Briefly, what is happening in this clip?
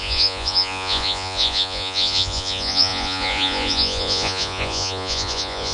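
Common snipe drumming in display flight.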